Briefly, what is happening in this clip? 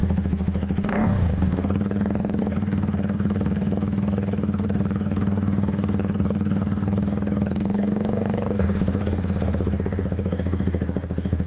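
KTM RC 200's single-cylinder engine idling steadily through an aftermarket SC Project-style stainless slip-on exhaust, with a deep bass note.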